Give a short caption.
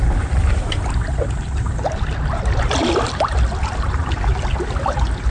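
Water sloshing against a boat over a steady low rumble, with scattered small clicks and knocks of handling.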